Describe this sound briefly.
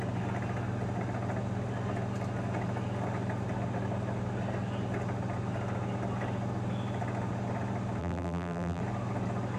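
Microwave oven running with a steady low hum while heating a bag of microwave popcorn.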